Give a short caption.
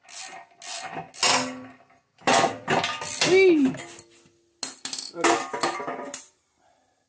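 Metal clinking and clattering as the exhaust bolts are worked loose with a socket wrench and the exhaust is pulled off a Kohler Courage lawn-tractor engine.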